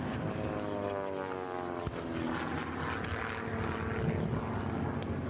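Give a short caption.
Single-engine piston propeller fighter flying past overhead, its engine running steadily.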